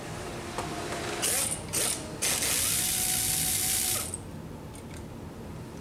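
Ratchet wrench clicking rapidly as it loosens a windshield wiper arm's retaining nut. There are two short runs about one and a half seconds in, then a longer run of about a second and a half that stops around four seconds in.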